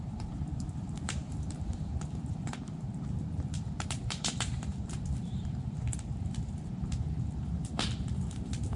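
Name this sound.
lighter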